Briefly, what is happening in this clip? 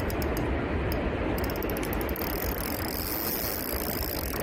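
Spinning reel being cranked on a bolognese rod, its gears ticking rapidly in several short runs, over a steady background hiss.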